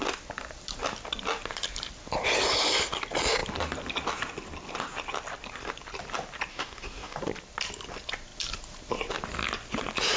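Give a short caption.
Close-miked eating of jjajang ramen noodles and beef rib meat: steady chewing and biting, wooden chopsticks clicking against ceramic bowls, and a few louder slurps of noodles.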